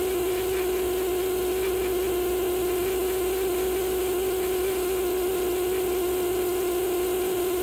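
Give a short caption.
Pneumatic air scribe buzzing steadily at one even pitch as its fine needle chips stone away from a Green River fossil fish's teeth.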